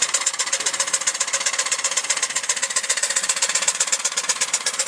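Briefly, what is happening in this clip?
Quarter-scale steam traction engine running, its exhaust giving a rapid, steady beat over a constant hiss of steam.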